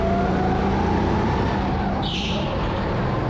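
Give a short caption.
Go-kart heard from the driver's seat while lapping a track: the motor's whine rises and falls in pitch as it speeds up and slows, over a steady low rumble.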